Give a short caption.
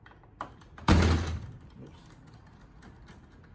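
Small hand screwdriver working screws out of a desktop computer's metal chassis: faint clicks and scrapes of metal on metal.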